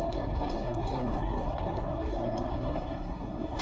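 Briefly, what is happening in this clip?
Motor vehicle running with steady engine rumble and road noise.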